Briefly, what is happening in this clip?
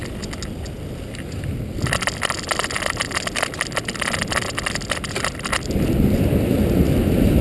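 Wind buffeting the microphone of a camera on a bicycle descending a steep road, over road rumble.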